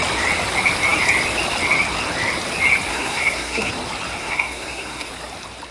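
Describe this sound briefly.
Night ambience of frogs calling in a chorus of short, rapid chirping croaks, with a faint high pulsing hum above them.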